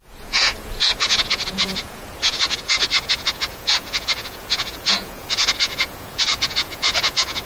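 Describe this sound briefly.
Hare screaming.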